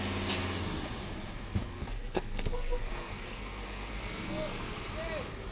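Fire tanker's engine running, heard from inside the cab as a steady low rumble, with a few sharp clicks a little over one and a half seconds in.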